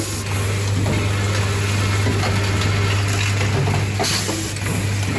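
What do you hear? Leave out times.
YX-CS35 automatic screw assembly machine for plastic corner connectors running its cycle. A steady low hum carries clicks and clatter of its pneumatic mechanisms.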